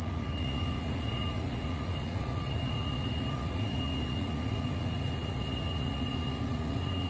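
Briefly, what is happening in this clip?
Steady engine drone and air noise of a jet airliner climbing, heard inside the passenger cabin.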